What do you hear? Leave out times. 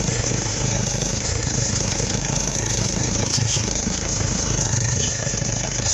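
Craftsman 10 HP riding lawn mower engine, freshly started on the electric starter with the choke on, running steadily.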